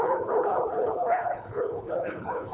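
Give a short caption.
Shelter dogs barking in their kennels.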